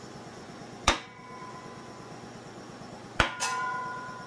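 Two hammer blows on a wooden dowel held against the crankshaft pulley of an Allis-Chalmers C engine, driving the pulley onto the crankshaft. One comes about a second in, the other near the end with a quick second tap, each leaving a short metallic ring.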